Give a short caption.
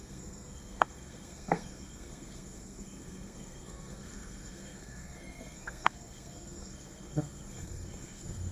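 Crickets chirping in a steady, high-pitched drone.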